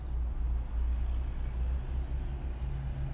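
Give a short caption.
City street traffic with a heavy diesel truck running close by: a steady low engine rumble under general road noise.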